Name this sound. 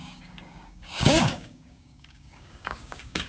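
ratchet wrench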